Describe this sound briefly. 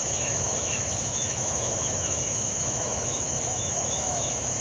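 Outdoor field ambience: a steady high-pitched insect drone, like crickets, runs throughout under many short scattered bird chirps and calls.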